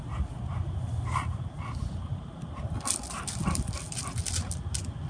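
A dog panting and whimpering in short repeated bursts, a couple to a few a second.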